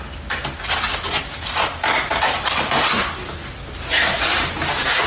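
Cardboard packaging being handled: irregular rustles, scrapes and small knocks as metal bathroom hardware is set back into its cardboard box tray.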